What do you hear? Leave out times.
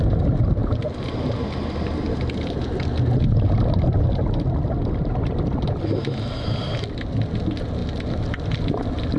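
Scuba diver breathing through a regulator underwater.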